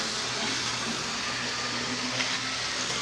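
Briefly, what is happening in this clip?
HO-scale model train running on the layout.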